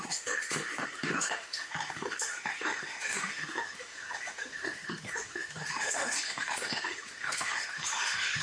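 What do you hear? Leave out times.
Heavy rain: a steady hiss of falling rain with dense, irregular drips and drops spattering close by on wet surfaces.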